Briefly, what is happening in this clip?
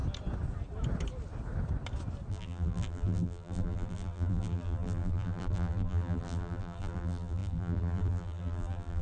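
Indistinct voices of people talking over a steady low rumble, with many short knocks and scrapes from spades digging into dry soil.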